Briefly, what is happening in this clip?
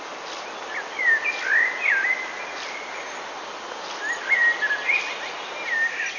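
Wild birds singing: several songbirds give short whistled phrases and high rapid trills.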